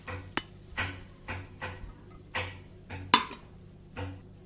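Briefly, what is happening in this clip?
Wooden spoon scraping and knocking against a small frying pan as a hot tempering of ghee, oil and spices is emptied into a pot of curry, with a light sizzle. A run of short scrapes and taps.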